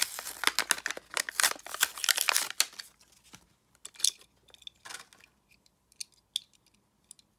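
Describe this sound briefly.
A Hot Wheels blister pack being torn open.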